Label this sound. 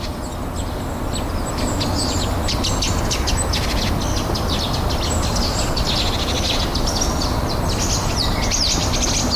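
birds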